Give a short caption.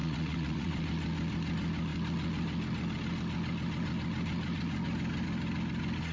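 Replacement engine in a Bucyrus Erie 10-B shovel, started by jumping the starter solenoid with a wire. It catches almost at once and runs steadily.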